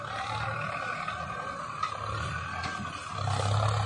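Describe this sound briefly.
Farm tractor's diesel engine running under load as it pulls a trailer full of cut sugarcane across the field.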